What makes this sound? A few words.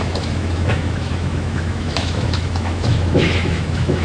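puppy paws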